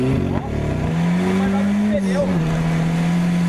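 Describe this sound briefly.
Turbocharged VW Gol's engine heard from inside the cabin, pulling hard through the gears.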